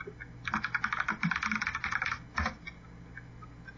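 Computer keyboard typing: a fast run of keystrokes lasting about a second and a half, followed by a single keystroke.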